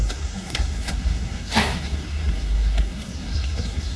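Outdoor background with a steady low rumble on the microphone, scattered light clicks and a brief swish about one and a half seconds in, then a quick run of short, falling high chirps near the end.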